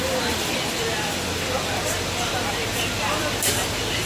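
Indistinct voices talking in the background over a steady low hum, with one short sharp click near the end.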